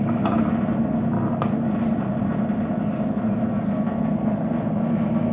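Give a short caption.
Aquaguard Aura RO water purifier's booster pump running with a steady hum.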